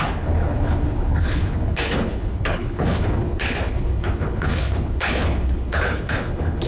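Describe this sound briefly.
Hand ratchet clicking in short runs, the sound of transmission valve body bolts being run down and torqued, the wrench set at about 70 inch-pounds.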